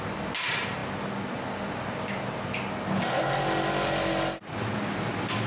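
Chocolate moulding machinery running with a steady hum; a sharp clack about half a second in, a few lighter clicks, then a louder rushing noise for about a second and a half that cuts off abruptly.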